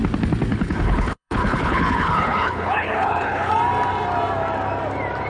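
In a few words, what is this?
helicopter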